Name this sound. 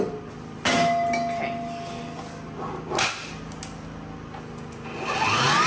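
stand mixer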